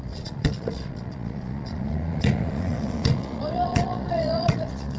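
A basketball bouncing on a concrete driveway, about five sharp bounces at an uneven pace as it is dribbled. A voice calls out briefly in the second half.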